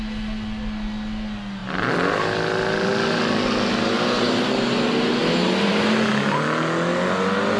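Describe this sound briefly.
Renault Mégane R.S.'s turbocharged four-cylinder engine running hard on a racetrack, its pitch climbing and dropping with throttle and gear changes. The sound changes abruptly a few times as separate passes are cut together.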